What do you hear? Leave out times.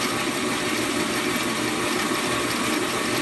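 Guide Gear meat band saw running steadily, its motor and moving blade cutting through deer ham and loin.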